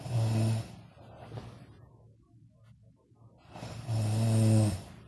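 A person snoring: two loud snores about four seconds apart, each under a second long with a low buzzing pitch, and fainter breathing between them.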